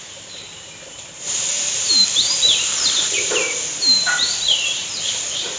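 Birds chirping: repeated short swooping calls, joined near the end by a quick regular run of chirps. A steady high hiss sets in about one and a half seconds in.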